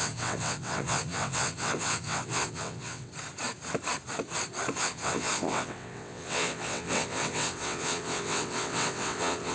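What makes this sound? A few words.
hand saw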